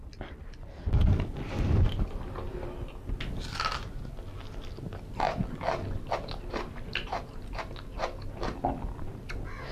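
Close-miked chewing and lip-smacking of a man eating mutton biryani by hand, with a quick run of short wet clicks through the middle and a dull thump about a second in.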